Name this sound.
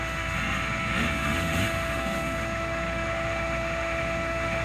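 chainsaw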